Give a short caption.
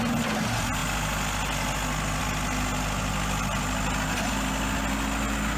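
Case 580SM backhoe's 95 hp Cummins diesel engine running steadily as the machine drives and works its front loader bucket, with a few sharp knocks along the way.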